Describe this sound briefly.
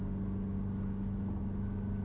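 Car engine and tyre noise heard from inside the cabin while driving at highway speed.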